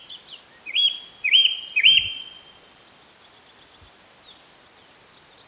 Blair witch, Moffat, UK - Horror or zen
Is Blair witching around here?
Scotland, United Kingdom